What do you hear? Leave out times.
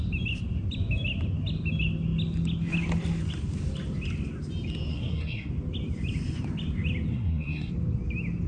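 Small birds chirping in quick runs of short, repeated high notes over a low steady rumble.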